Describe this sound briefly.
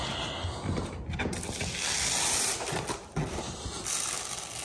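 Rustling and crinkling of a sheet of wallpaper being peeled back from the wall and handled.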